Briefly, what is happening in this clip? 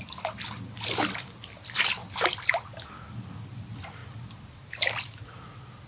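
A small hooked pike thrashing at the water's surface, making faint, irregular splashes.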